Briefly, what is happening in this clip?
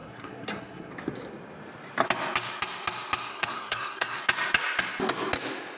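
Light hammer strikes on the steel parts of a tractor seat's suspension. A few single knocks come first.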